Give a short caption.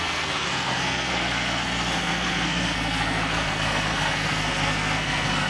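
Old V4 car engine firing up on its first start after standing unused a long time.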